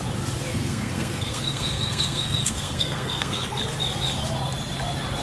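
A fast run of short, high chirps from a small animal begins about a second in and keeps going, over a steady low hum.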